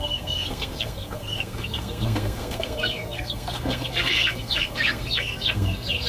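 A flock of young kampung chickens peeping and clucking: many short, high cheeps over fainter low clucks, busiest in the second half.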